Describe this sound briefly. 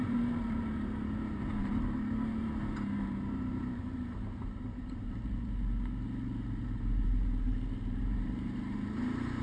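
Quad (ATV) engine running under way.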